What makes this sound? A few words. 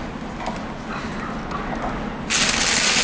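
plastic bag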